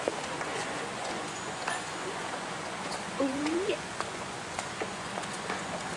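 A steady, even hiss of outdoor noise, with scattered small clicks and a short rising voice sound about three and a half seconds in.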